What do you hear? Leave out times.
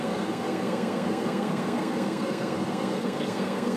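Steady cockpit noise of a Boeing 737 creeping along the runway at low thrust: a constant engine and air-conditioning drone with no spool-up. A few sharp clicks sound over it.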